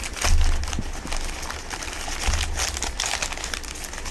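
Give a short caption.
Sealed baseball card packs in plastic wrappers being shuffled and fanned in the hands, the wrappers crinkling and rustling against each other.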